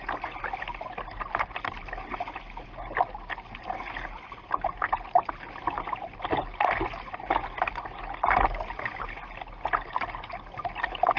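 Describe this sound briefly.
Lake water slapping against a kayak's hull close to the bow.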